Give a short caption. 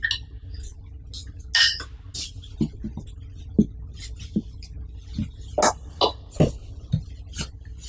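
Plastic packaging crinkling and rustling in short crackles as it is handled.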